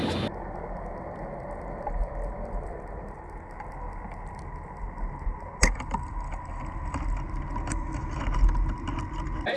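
Muffled underwater sound picked up by an action camera in its waterproof housing: a steady low rumble with faint light clicking and one sharp click about five and a half seconds in. A brief moment of open-air noise comes before it.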